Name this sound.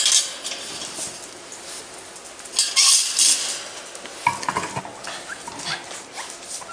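puppies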